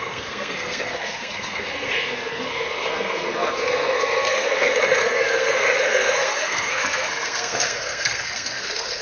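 Model train running on its track: a steady whirring, rattling clatter of the electric motor, gears and wheels on the rails, growing loudest about halfway through as the locomotive and its streamlined passenger cars pass close, then easing off.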